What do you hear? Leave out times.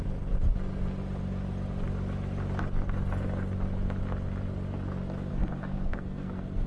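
Honda Crosstour's engine idling steadily while the car is backed slowly into the carport, a low even hum that holds one pitch throughout.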